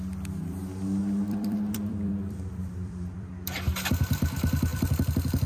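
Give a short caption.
Honda Grom's 124 cc single-cylinder engine idling through a Yoshimura RS-9T dual titanium exhaust.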